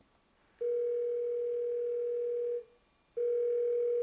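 Telephone ringback tone on the line: two long steady beeps of about two seconds each, separated by a short gap, as a call rings through to a hotline.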